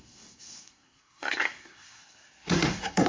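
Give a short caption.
Panel-beating hammer tapping against a steel dolly held behind the dented lower body-panel edge of a Toyota Land Cruiser, tapping the dent back out.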